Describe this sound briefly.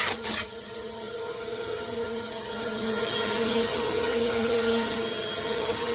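Bissell PowerForce Compact upright vacuum cleaner running on carpet: a steady motor hum that swells and dips as it is pushed back and forth, with scattered sharp crunches and clicks as small bits of debris are sucked up.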